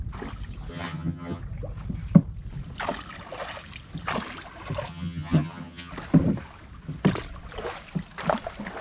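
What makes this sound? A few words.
boat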